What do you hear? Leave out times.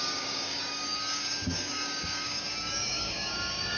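Vacuum cleaner running steadily with a high whine while its hose nozzle sucks a cloth into itself.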